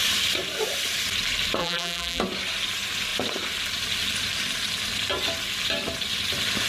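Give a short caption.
Stir-frying in a metal wok: a steady sizzle of hot oil with a metal spatula repeatedly scraping and clacking against the pan.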